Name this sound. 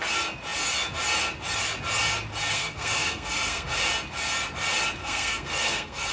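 sandpaper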